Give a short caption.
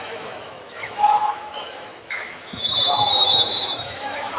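Basketball game sounds on a hardwood gym court: the ball bouncing.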